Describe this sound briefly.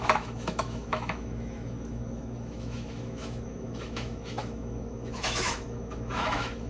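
Kitchenware clinking against a glass baking dish.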